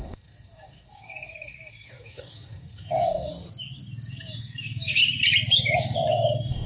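Steady insect chirping, an even high pulse of about six a second, with scattered bird chirps over it, busiest around five and a half seconds in.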